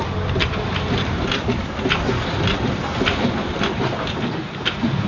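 John Fowler steam traction engine running, its motion turning, with a regular sharp click a little under twice a second over a steady low rumble.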